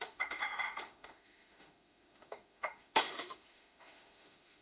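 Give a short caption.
Cooking pot and utensil clinking and clattering as pieces of raw beef are put into the pot.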